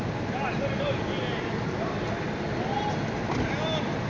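Steady low rumbling city street noise with faint voices in the distance and one sharp knock about three and a half seconds in.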